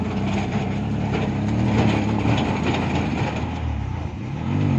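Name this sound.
truck engine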